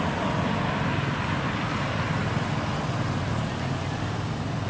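Steady background rumble and hiss with no distinct event.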